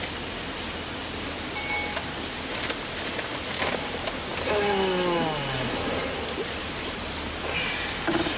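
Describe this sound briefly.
Insects chirring outdoors: a steady, unbroken high-pitched drone.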